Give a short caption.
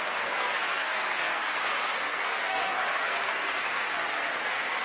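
Opera house audience applauding steadily, with a few scattered voices calling out, slowly tapering off.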